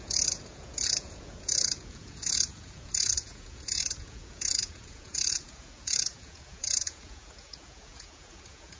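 A 10 mm ratchet clicking in short runs, about ten strokes evenly spaced under a second apart, stopping about six and a half seconds in, as it loosens the bolts of a 1989 Toyota Camry's automatic transmission pan.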